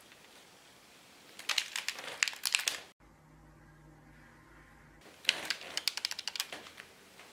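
Two bursts of rapid plastic clicking, each lasting about a second, from a wired game controller being handled and its buttons pressed quickly, over a faint low room hum.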